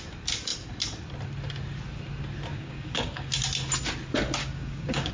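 Socket ratchet clicking in quick runs as a lug nut is tightened on a steel wheel, with a few separate knocks of the socket and handle.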